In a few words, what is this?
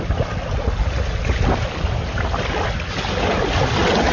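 waves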